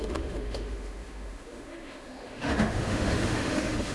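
Light-rail train running, heard from inside the car: a low rumble with the motor's falling whine dying away as the train slows, then a louder rushing noise setting in about two and a half seconds in.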